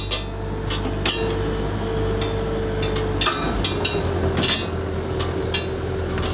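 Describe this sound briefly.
Komatsu HB215LC excavator running with a steady hum and whine, while many sharp knocks and scrapes ring out as rocks clunk against each other and against the steel grapple while they are gripped and set down.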